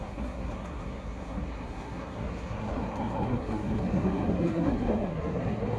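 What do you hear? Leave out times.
Running noise inside an E231 series electric commuter train car: a steady rumble of wheels on rail under a faint steady hum.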